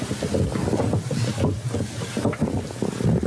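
Rustling, rumbling noise on an open microphone, like wind or handling noise, with no clear words.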